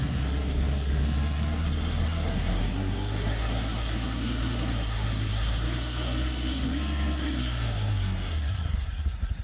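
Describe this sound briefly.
Yezdi Roadster's single-cylinder engine revved through its exhaust in a throttle loudness test.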